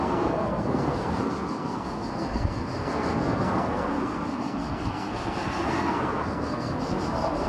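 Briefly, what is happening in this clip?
Road traffic passing along the road, a steady roar that swells and fades as vehicles go by several times. A high, pulsing buzz runs underneath.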